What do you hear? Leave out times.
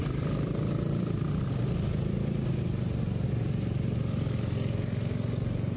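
Small motor scooter's engine running steadily as the rider moves off from a stop at an intersection, with other motorcycles close by. An even hiss of wind and traffic noise sits over it.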